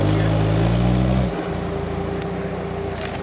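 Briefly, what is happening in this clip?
Off-road buggy's engine revving hard as the buggy climbs a steep slope.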